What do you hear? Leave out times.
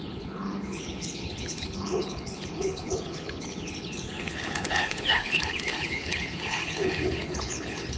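Small birds chirping and calling.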